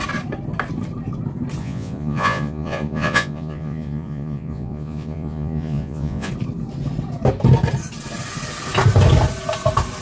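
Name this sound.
plastic bag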